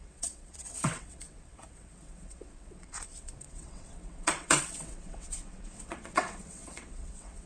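Sheets of printed paper being handled and set down: a few scattered rustles and soft taps, the loudest just past halfway.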